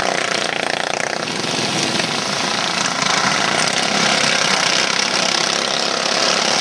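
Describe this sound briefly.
Several go-kart engines running together as a pack of karts races, a steady overlapping buzz.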